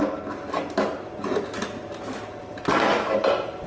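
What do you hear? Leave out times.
Irregular clicks, snaps and clatter of pliers squeezing plastic retaining tabs and a plastic bumper pad being worked loose from a rusted steel bumper, with a few louder sharp snaps scattered through.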